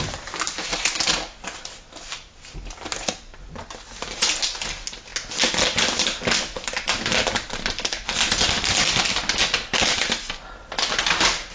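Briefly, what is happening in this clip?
Clear plastic wrapping crinkling and crackling in irregular spurts as it is slid off and pulled away from a laptop by hand.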